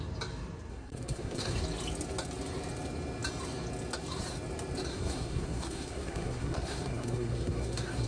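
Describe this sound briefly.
Noodles stir-frying in a wok: a steady sizzle with a metal spatula clanking and scraping against the pan in quick, irregular strikes.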